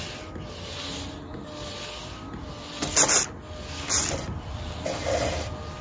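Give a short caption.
Rear wiper of a 2015 Vauxhall Mokka running with a freshly fitted Bosch blade: a steady motor whine under repeated swishes of the blade rubbing across the wet rear glass.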